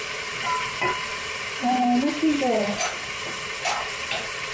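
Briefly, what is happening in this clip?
Chicken thighs frying in the hot bowl of a Cookeo multicooker, a steady sizzle, with a few light clicks of a utensil. A brief wavering pitched sound.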